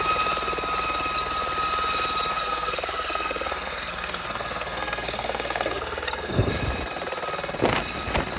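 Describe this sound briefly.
Aérospatiale SA 341F Gazelle helicopter at flight power, lifting off into a low hover: a steady turbine whine over the rotor noise.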